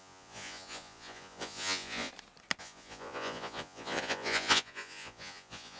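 Cardboard advent calendar door being pushed in and torn open with a finger: irregular crackling and tearing of card with several sharp snaps, the loudest a little past the middle.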